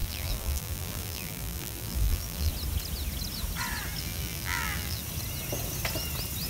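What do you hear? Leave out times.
Crows cawing, about eight harsh caws in two spells, faint, with small birds chirping high in the background and a low rumble underneath.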